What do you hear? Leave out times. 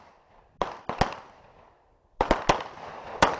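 Handgun shots from several shooters firing at once: many sharp cracks at irregular intervals, some in quick pairs and clusters, each with a short echo.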